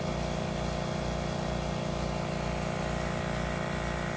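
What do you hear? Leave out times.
Homemade snow-making setup running: a small engine drives it with a steady hum and a low regular pulse, under the even hiss of the snow gun's nozzles spraying mist.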